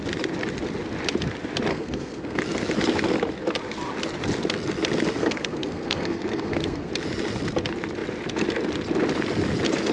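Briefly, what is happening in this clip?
Mountain bike riding down a rough enduro trail: knobby tyres rolling over dirt, roots and stones, with constant rattling and clatter of the bike over the bumps.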